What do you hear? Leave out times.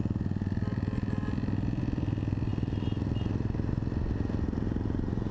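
Honda Navi's small single-cylinder engine running as the bike rides through city traffic.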